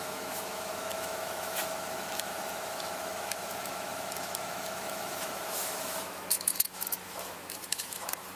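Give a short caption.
Metal spring clamps on a sewing template clicking and snapping as they are pressed shut by hand, with light metallic rattles.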